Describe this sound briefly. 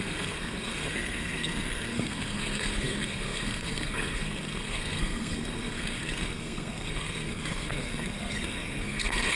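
River current rushing and splashing around an inflatable kayak, a steady wash of water noise.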